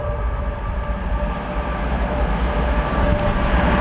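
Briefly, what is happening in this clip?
Class 66 diesel-electric freight locomotive approaching and passing close by, its two-stroke EMD diesel engine and wheels on the rails growing steadily louder.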